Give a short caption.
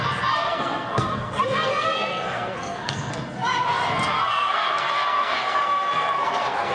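Volleyball in an echoing gymnasium: players and spectators shouting and calling, with sharp slaps of the ball being struck or bounced.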